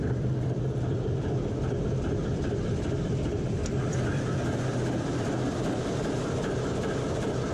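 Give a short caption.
Diesel engine of a TEM2UM shunting locomotive running steadily, heard in its engine compartment.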